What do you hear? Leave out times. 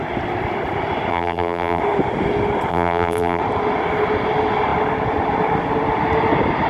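Airbus A380-842's four Rolls-Royce Trent 900 turbofans at taxi power.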